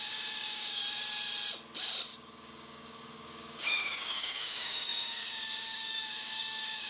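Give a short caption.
Pneumatic air ratchet on a long extension spinning crankcase bolts into a Sea-Doo 951 two-stroke engine case.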